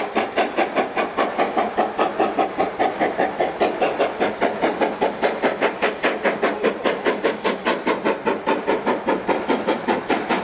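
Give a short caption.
Steam locomotive working a train.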